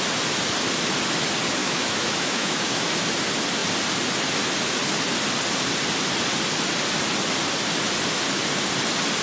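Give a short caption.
Small waterfall's falling water making a steady, even hiss.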